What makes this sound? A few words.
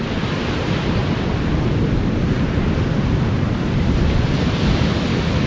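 ocean waves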